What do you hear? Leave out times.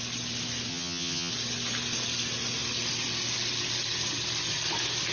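Bathroom faucet running steadily into a sink while hands are scrubbed under the stream with a gritty pumice-and-clay hand cleaner.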